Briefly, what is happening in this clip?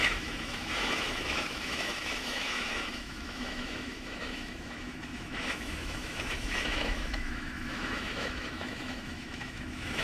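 Snowboard sliding down groomed snow.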